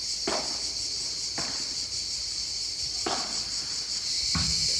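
A padel rally: four sharp pocks of the ball off rackets and court, a second or more apart, over a steady high-pitched drone of cicadas.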